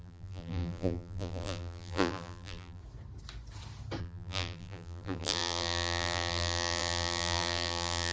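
Electric pet clipper with a number 10 blade switched on with a click a little past halfway, then running steadily with an even hum and whine. Before that, a few soft knocks and rustles from handling.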